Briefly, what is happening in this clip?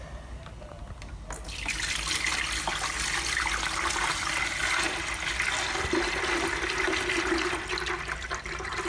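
Tap water poured into the clear plastic filter bowl of a Blue Evolution S+ steam-vacuum, splashing and filling the bowl.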